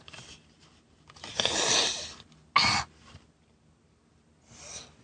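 A person's breathy noises close to the microphone: a longer exhale about one and a half seconds in, a short sharp burst of breath near three seconds, and a faint breath near the end.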